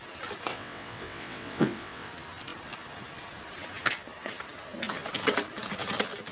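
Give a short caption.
Typing on a computer keyboard: a few separate keystrokes.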